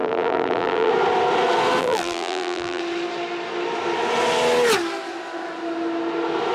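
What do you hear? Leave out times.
Three Ferrari XX-programme V12 track cars passing one after another at speed, each a high, steady engine note that drops sharply in pitch as it goes by.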